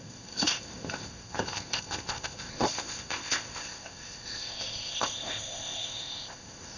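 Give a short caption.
Workbench handling: scattered knocks and clicks of wooden pieces and metal parts being set down and fitted.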